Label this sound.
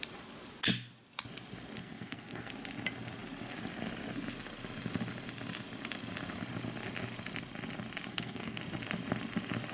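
fuel burner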